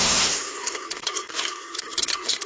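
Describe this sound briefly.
Knocks and clatter of rubbish being cleared.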